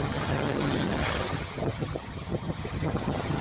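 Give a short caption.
Ocean surf washing up the beach.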